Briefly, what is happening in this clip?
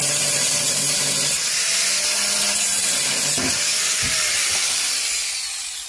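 Angle grinder with a cut-off disc cutting through the car's sheet-metal back panel.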